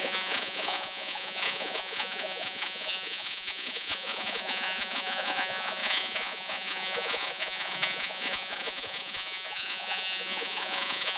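Food sizzling on a hot teppanyaki griddle, a steady frying hiss with frequent sharp clicks and scrapes of metal utensils working on the steel plate.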